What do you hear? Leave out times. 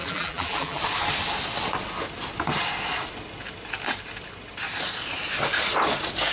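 Hand rubbing across the paper pages of a colouring book and turning a page.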